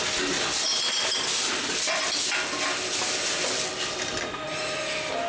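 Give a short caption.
Envipco ULTRA 48 reverse vending machine mechanism running.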